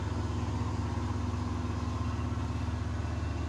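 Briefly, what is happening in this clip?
Amazon riverboat's diesel engine running with a steady low drone, heard from on deck, over an even hiss of wind and water. A few faint clicks come through now and then.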